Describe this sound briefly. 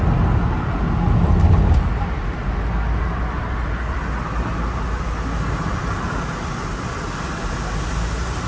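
Road noise heard from inside a moving car on a wet road.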